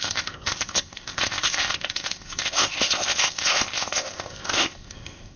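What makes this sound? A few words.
card pack wrapper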